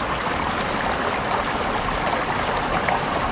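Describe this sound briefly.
A small rocky stream running fast over stones and breaking into white water: a steady, even rush of water with no changes.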